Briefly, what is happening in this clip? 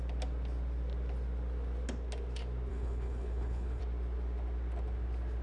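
Sewing machine's electric motor humming steadily under light clicks of work on the machine's mechanism.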